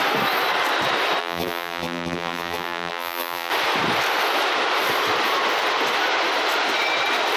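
Steady, even wash of ocean surf on a beach, with low gusts of wind on the microphone.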